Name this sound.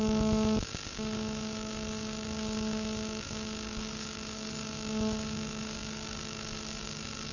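hum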